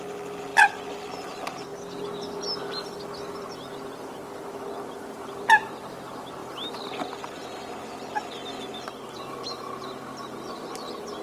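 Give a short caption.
Eurasian coots calling.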